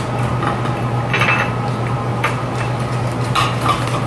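Wooden chopsticks clicking and tapping on a ceramic plate as pieces of food are picked up: a handful of light, separate clicks over a steady low hum.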